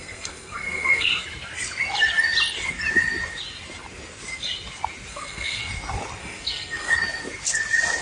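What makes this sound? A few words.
birds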